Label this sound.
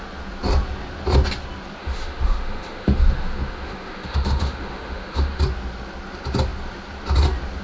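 scissors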